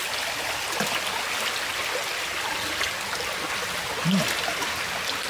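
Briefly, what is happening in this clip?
Shallow stream water running steadily, with small trickles and clicks of water being stirred.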